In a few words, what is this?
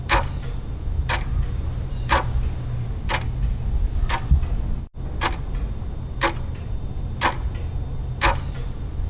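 clock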